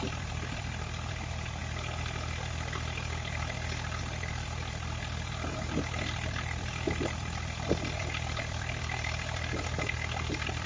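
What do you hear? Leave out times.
Swaraj 744 FE tractor's three-cylinder diesel engine running steadily as it drives a tractor-powered threshing machine being fed with crop, one continuous even drone, with a few brief knocks.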